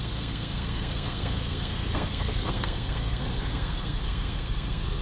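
Steady outdoor background of low rumble and hiss, with a few faint clicks about two to three seconds in as the wires are twisted together by hand.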